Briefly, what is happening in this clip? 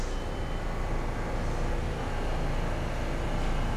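New York City subway train running through an underground station: a loud, steady rumble of wheels on rail with occasional short squeals.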